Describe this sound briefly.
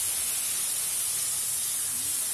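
Soy sauce hitting hot oil in a pan of frying chopped vegetables, sizzling loudly: a steady hiss that starts abruptly and holds evenly.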